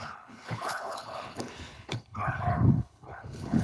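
A dog making several short calls in separate bursts.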